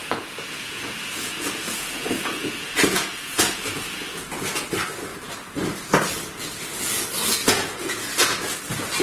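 Irregular knocks, clatter and rustling over a steady hiss, more frequent from about two and a half seconds in: someone moving about and handling objects.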